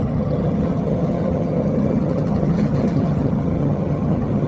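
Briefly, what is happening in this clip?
Bus running along the road: a steady engine drone over tyre and road noise, the engine note drifting slightly up and down.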